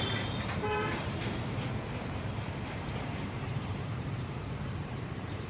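A short vehicle horn toot about a second in, over a steady rushing noise of traffic and spraying water, with a thin high tone just before it.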